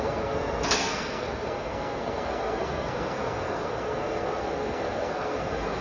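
Large WMW Zerbst CNC lathe running with its 4-metre faceplate turning: a steady machine hum with a couple of faint held tones. Two sharp knocks cut through it, one about a second in and one at the end.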